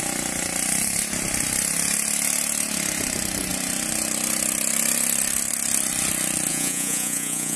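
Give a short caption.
Small scooter engine of a homemade three-wheeled cargo trike running as it is ridden, its pitch rising and falling, while burning gasoline distilled from waste plastic.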